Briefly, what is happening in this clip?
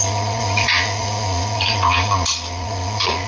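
Steady electrical mains hum, a low drone with several fixed higher tones above it, broken by a handful of small clicks and rustles of cables and connectors being handled.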